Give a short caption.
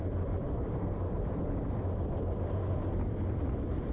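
Steady rumble of a freight train running at speed, heard from on board a car.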